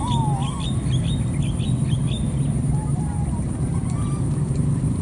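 Animal calls: a run of short, high chirps, about three a second, for the first two seconds or so, with a few short cries gliding up and down near the start. Under them runs a steady low hum and a high, even drone.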